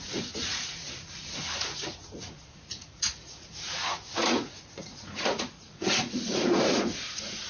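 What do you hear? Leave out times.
A polyester cloth rubbing over the metal casing of a coffee roaster in short, irregular wiping strokes, with a few light knocks as it is handled.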